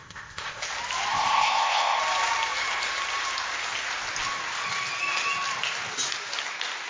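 Audience applauding, building up about a second in and then holding steady, with a few long held calls of cheering over the clapping.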